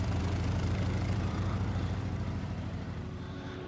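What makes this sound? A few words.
propeller aircraft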